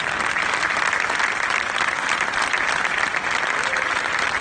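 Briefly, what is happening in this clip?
A large theatre audience applauding: dense, sustained clapping from many hands that holds steady throughout.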